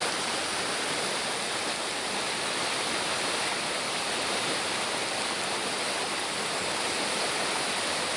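Mountain stream pouring over small cascades and a waterfall among boulders: a steady rush of water that cuts in abruptly at the very start.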